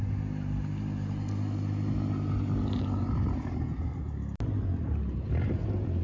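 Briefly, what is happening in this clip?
A lowered hatchback's engine running at low revs as the car rolls slowly past.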